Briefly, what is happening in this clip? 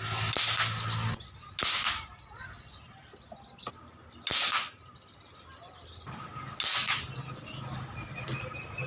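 Homemade alcohol-fuelled PVC gun, built as a replica of an FX M3 air rifle, firing 8mm steel balls.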